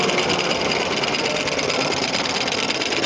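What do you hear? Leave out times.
Two-cylinder Stirling hot-air engine locomotive running along its track, its pistons and linkage making a fast, steady mechanical clatter.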